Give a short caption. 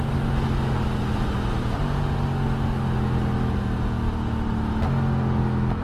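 Honda Rebel 1100's parallel-twin engine at highway speed through a Coffman's Shorty slip-on exhaust, with wind noise.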